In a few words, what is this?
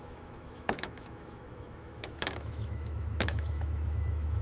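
briefcase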